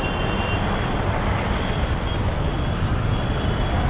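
Steady street noise of a busy city road, with traffic and general hubbub at an even level.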